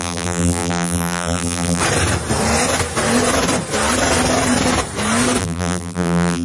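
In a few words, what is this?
SUV engine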